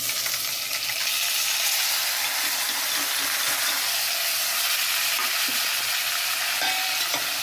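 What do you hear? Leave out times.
Rice, green peas, tomato and spice powders tipped into hot oil tempering in a steel pot, sizzling as they hit the oil, and stirred with a metal spoon that clicks and scrapes against the pot.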